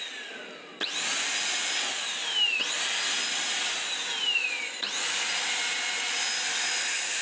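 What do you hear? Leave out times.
AGARO 33423 handheld dry vacuum cleaner running with a steady motor whine and rush of air as its crevice nozzle is worked over the fabric of a hair-covered handbag.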